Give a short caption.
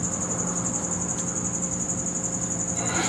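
A piston and ring compressor worked by gloved hands at the top of a cylinder bore of a Ford 302 V8 block.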